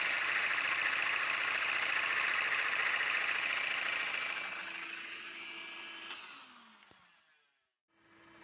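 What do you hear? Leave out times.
LEGO flat-two vacuum engine running at high speed, about 8,100 rpm.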